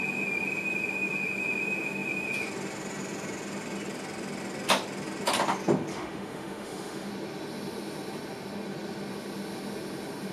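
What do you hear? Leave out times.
Steady electrical and fan hum inside the cab of an electric train standing at a platform.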